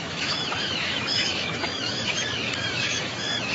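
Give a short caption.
Many birds calling and chirping at once, short overlapping calls over a steady outdoor background hiss, starting suddenly.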